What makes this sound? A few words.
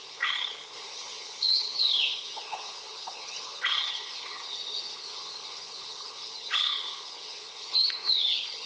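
trogon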